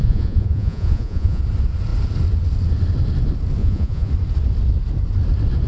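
Wind buffeting a helmet-mounted microphone on a motorcycle at road speed: a loud, steady low rumble, with the hiss of tyres on the wet road underneath.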